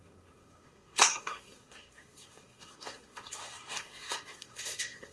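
Small white cardboard box being handled and opened: one sharp snap about a second in, then scattered rustling and scraping of cardboard.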